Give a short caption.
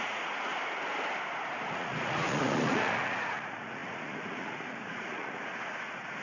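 English Electric Class 50 diesel locomotive, with its 16-cylinder engine, passing at speed with a train of coaches.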